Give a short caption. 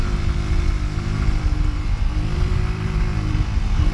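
Honda CG125's air-cooled single-cylinder four-stroke engine running under throttle at speed, heard from on the bike, with wind rushing over the microphone.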